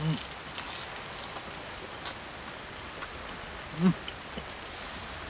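A steady, high insect chirr, with two short hummed vocal sounds from a man eating, one right at the start and a louder one about three and a half seconds in.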